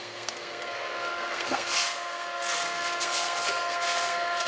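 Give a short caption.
Wet sand and shallow water being churned in a concrete pond bottom: feet sloshing and splashing through the slurry and a rake scraping the sand.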